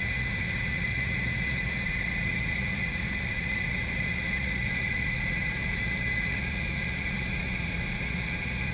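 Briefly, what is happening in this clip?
Helicopter engine and rotor running steadily in flight, heard inside the cabin: a constant low drone with a high, steady whine over it.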